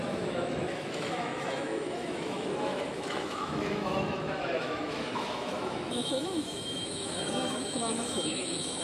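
Indistinct chatter of many people talking at once in a large indoor hall. About six seconds in, a steady high-pitched whine comes in and holds.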